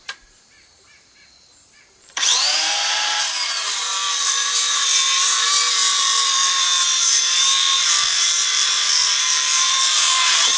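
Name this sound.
circular saw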